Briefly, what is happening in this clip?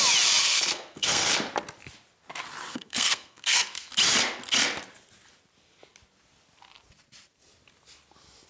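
Cordless drill-driver driving screws into the back of an ash bench's crest rail: several short runs of the motor.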